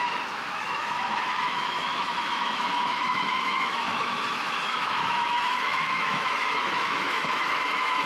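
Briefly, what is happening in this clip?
Proscenic M7 Pro robot vacuum running as it drives back to its charging base: a steady motor whine with a higher overtone, wavering slightly in pitch, over a hiss.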